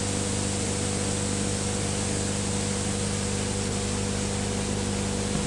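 Steady hiss with a low electrical hum from an old videotape transfer, with no programme sound yet. A single sharp click comes just before the end.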